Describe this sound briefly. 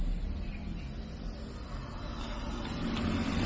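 A motor vehicle passing close by.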